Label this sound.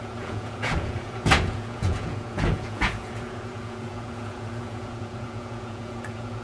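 cookware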